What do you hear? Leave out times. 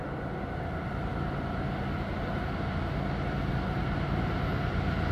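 Approaching CSX freight train's three lead diesel locomotives.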